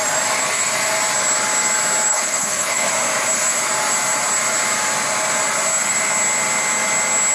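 Dyson V10 cordless stick vacuum motor running, a steady rush of air with a high thin whine over it, starting abruptly. It is running on its own: the fault in which it switches itself on in some positions and cannot be switched off.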